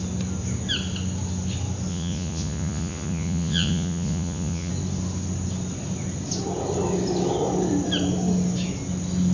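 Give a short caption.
Rainforest ambience.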